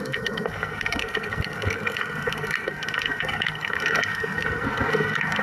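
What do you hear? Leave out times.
Underwater ambience picked up by the camera: irregular sharp clicks and crackles over a steady hum.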